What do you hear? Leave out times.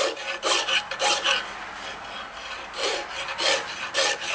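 Coarse half-round hand file rasping back and forth over the parting line of a flywheel casting, a quick, even run of strokes with a couple of brief pauses. This is the filing that flattens the casting ridge.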